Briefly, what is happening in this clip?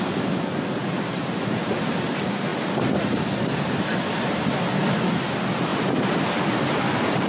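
Rough storm sea, with waves breaking and surging against a sea wall, and strong wind buffeting the microphone; the steady noise swells briefly a few times.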